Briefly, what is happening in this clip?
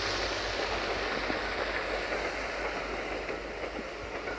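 A diesel multiple unit approaching in the distance.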